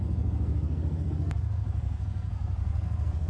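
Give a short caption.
Small boat's motor running steadily under way: a loud, low, even engine note with a fast regular pulse.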